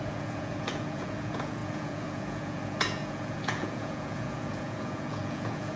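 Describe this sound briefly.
A spoon stirring ground egusi and hot water into a paste in a bowl, clinking sharply against the bowl a few times, over a steady kitchen hum.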